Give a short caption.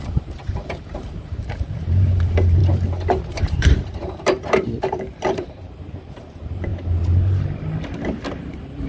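Scattered metallic clicks and knocks as an ABS pump unit is worked back into place in a car's engine bay and its brake-line fittings are lined up.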